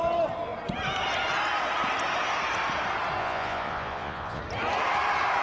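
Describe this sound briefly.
Live high school basketball game in an arena: a ball dribbling on the hardwood court.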